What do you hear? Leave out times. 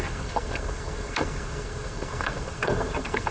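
Scattered light plastic clicks and taps from handling the headlight's dust cover and tucking the HID bulb wiring behind a Hyundai Sonata headlight housing.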